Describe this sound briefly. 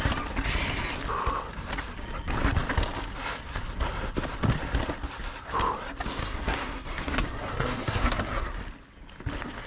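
Full-suspension mountain bike ridden fast down a rough dirt trail.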